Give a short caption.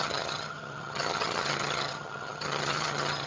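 End mill on a vertical milling machine side-milling the wall of a notch in a metal block, over the steady hum of the spindle.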